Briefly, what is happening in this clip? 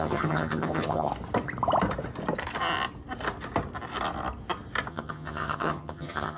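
Hands pressing a plastic volcano model down into a small water-filled plastic tank to stick it to Velcro dots on the bottom: scattered plastic taps, knocks and scraping.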